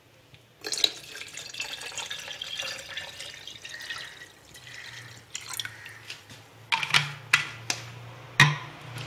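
Water poured from a bottle into a steel jug of strained mango pulp, splashing steadily for several seconds from about half a second in. Near the end come a few sharp knocks as containers are handled.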